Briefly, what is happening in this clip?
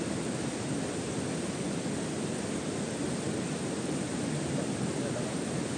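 Steady rush of flowing river water, an even noise with no breaks.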